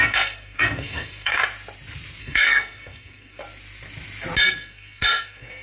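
Mango slices dropping into a hot stainless steel pan of oil and toasted mustard seeds and sizzling as they start to fry, while a spoon scrapes and knocks against the glass bowl as they are tipped out. Several sharp knocks stand out over the sizzle.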